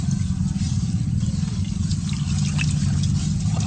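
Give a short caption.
Rice being rubbed and swished by hand in water in a metal pot, a fine wet crackle, over a steady low rumble.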